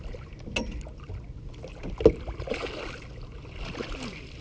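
Steady low rumble of wind and water around a small boat, with a few light clicks and one sharp knock about two seconds in.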